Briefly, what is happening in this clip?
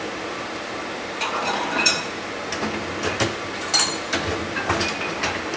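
Dishes, pans and utensils clattering and clinking during kitchen clean-up.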